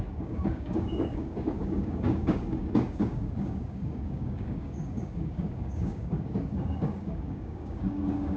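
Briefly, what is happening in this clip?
JR E231 series 800 commuter train running, heard from inside the car: a steady rumble of wheels on rail with a few sharp clacks of rail joints.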